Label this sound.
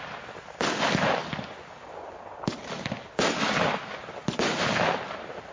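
firework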